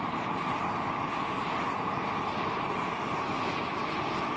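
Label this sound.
machinery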